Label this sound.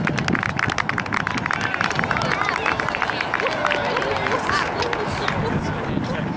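static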